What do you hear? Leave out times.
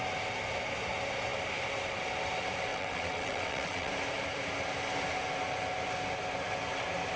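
Gleaner S96 combine harvesting soybeans: a loud, steady drone of engine and threshing machinery with a few steady whining tones, unchanging throughout.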